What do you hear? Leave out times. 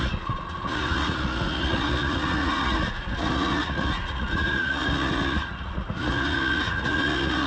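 1983 Yamaha IT 250's two-stroke single-cylinder engine revving up and down as the dirt bike is ridden hard along an enduro trail.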